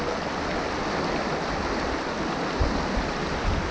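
Steady rush of river water flowing over stones, with a few low thumps on the microphone, the loudest about three seconds in.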